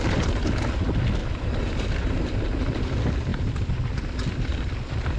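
Wind rumbling on the microphone of a mountain bike rolling fast down a trail, with scattered rattles and clicks from the bike and tyres over the rough ground.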